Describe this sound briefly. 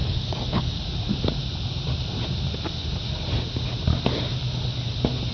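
Wood and cardboard fire crackling: scattered sharp pops and ticks at irregular intervals from burning perforated cardboard on a campfire's embers, over a steady low rumble and a steady high hiss.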